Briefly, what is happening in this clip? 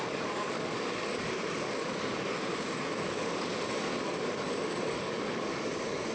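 Small gas-turbine engines of several large RC scale helicopters running on the ground, a high steady turbine whine over the rush of their spinning rotors.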